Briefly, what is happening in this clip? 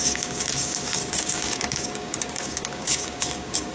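A sheet of origami paper being folded and creased by hand: irregular crisp rustles, crackles and short ticks as the paper is bent, flattened and pressed into creases.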